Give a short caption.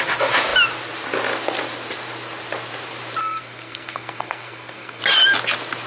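Kittens about four weeks old stirring on a towel in a cardboard box: soft scattered rustles and small clicks.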